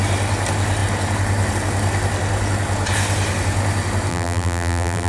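Orange syrup bubbling at a boil in a stainless steel pot on a gas stove, over a steady low hum, with a couple of faint taps as orange slices go in.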